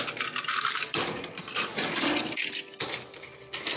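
Irregular clattering and knocking with rustling between, like hard objects being handled and rattled close to the microphone.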